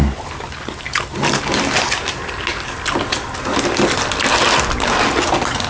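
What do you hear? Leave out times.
Paper fast-food wrappers and a paper fry sleeve crinkling and rustling as a sandwich and curly fries are handled, with many small crackles and clicks.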